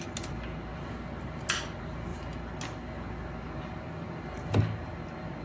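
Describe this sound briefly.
Scattered light clicks and knocks of a charging cable being handled on a desk, over a steady low hum.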